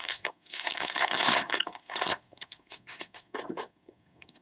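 Foil wrapper of a Topps Gallery baseball card pack being torn open and crinkled, with the loudest rip about one and a half seconds in. Lighter crinkles and ticks follow and die away near the end.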